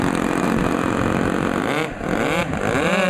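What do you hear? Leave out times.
O.S. 49-PI single-rotor Wankel model engine running on a test stand.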